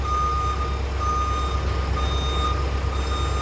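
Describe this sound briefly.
SkyTrak 10054 telehandler reversing.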